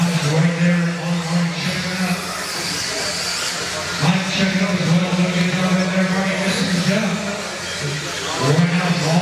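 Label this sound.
announcer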